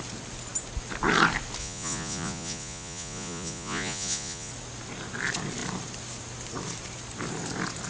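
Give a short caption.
Two dogs growling in play as they tug at a plush toy, a tan dog and a black-and-white puppy, with much of the noise coming from the puppy.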